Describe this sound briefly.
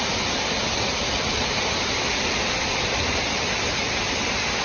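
Water from a small forest waterfall spilling down several cascades over rock ledges into shallow pools.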